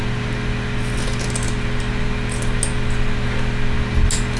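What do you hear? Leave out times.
Handling noise as an old rubber tube is worked free of a Van Dorn sampler's plastic fittings: scattered small clicks and clinks.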